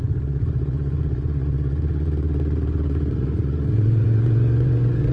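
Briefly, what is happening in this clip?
Ducati Monster 821's L-twin engine idling steadily, heard close to its twin-outlet exhaust.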